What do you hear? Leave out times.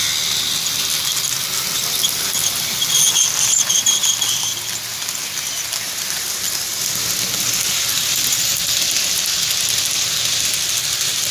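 Model freight trains running on the layout track: a steady rattling rush of metal wheels on the rails.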